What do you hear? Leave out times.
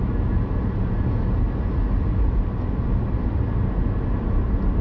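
Car driving at about 50 mph, heard from inside the cabin: steady engine and road-tyre noise.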